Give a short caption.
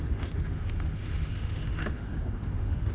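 Steady low rumble of wind and water against the hull of a personal watercraft, with scattered clicks and knocks as a spinning reel is worked against a hooked fish.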